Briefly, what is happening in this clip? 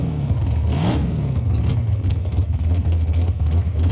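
A 1970s Dodge Challenger Pro Stock drag car's V8 being revved again and again as the car creeps along.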